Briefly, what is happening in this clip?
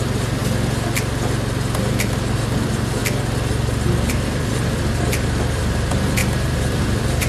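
Argo amphibious ATV's engine running steadily.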